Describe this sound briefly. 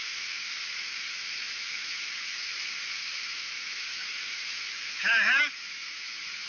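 Fast stream water rushing over rocks, a steady hiss.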